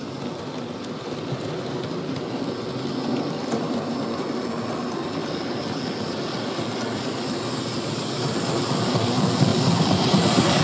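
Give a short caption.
Model LBSCR A1X 'Terrier' 0-6-0T tank locomotive hauling model coaches, its motor and wheels running on the track.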